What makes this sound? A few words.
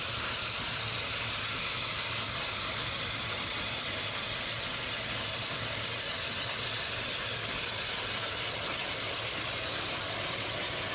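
steam locomotive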